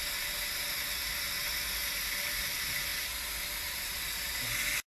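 Steady faint hiss of background noise with no distinct event, cutting to dead silence about five seconds in.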